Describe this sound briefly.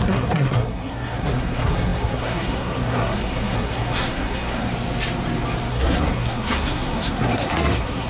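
Steady low hum of kitchen machinery, with a few light knocks and clicks from the knife and hands working a black cod fillet on a cutting board.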